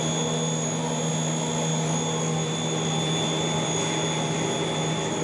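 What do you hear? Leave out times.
Snack food extrusion line machinery running: a loud, steady drone of motors, with a strong low hum and a thin high whine held throughout.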